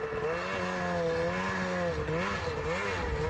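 Ski-Doo 600RS snowmobile's two-stroke engine revving up and down, its pitch rising and falling again and again as the throttle is worked.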